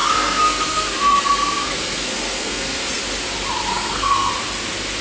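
A person whistling a slow tune: a few held notes with small slides between them, breaking off in the middle and picking up again, over a steady background hiss.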